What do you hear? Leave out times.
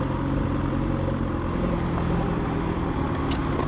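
Motorcycle engine running at low speed as the bike rolls slowly.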